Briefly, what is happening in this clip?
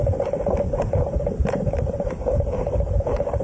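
Underwater ambience picked up by a submerged camera: a steady hum with low rumble and a constant crackle of small clicks.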